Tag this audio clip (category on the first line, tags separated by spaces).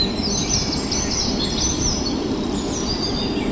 Soundscapes > Nature
soundscape Dendrophone alice-holt-forest field-recording weather-data natural-soundscape sound-installation nature data-to-sound raspberry-pi modified-soundscape phenological-recording artistic-intervention